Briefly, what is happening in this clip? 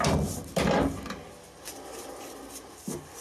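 Metal tools and a bronze plug being handled at a steel bench vise.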